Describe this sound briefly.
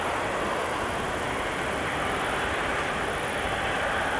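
Boeing 777 freighter's twin GE90 jet engines at taxi power as it lines up.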